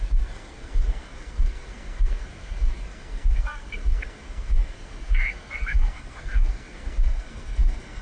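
Footsteps on a concrete sidewalk thudding through a body-worn GoPro, a steady walking rhythm of about one and a half to two thumps a second. A few faint, short high-pitched sounds come in about halfway through.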